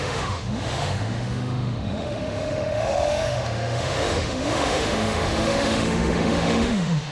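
Formula Offroad buggy's engine revving hard under load as it climbs a steep, loose dirt slope, its pitch rising and falling again and again with the throttle.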